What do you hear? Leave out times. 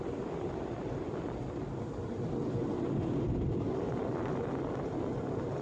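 Automatic car wash equipment heard from inside the car cabin.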